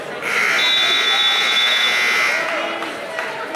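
Electric scoreboard buzzer of a gym wrestling mat, sounding once for about two seconds, with voices of the crowd around it.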